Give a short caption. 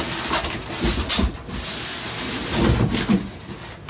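Cardboard shipping box being opened and its packing lifted out: scraping and rustling of cardboard and packing material, with several knocks.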